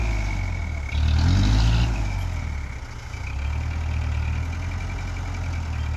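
Hino Dutro dump truck's diesel engine working under a heavy full load on soft mud. It revs up about one and a half seconds in, then drops back to a steadier, lower run.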